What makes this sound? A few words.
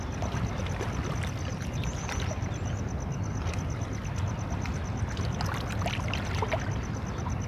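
water and wind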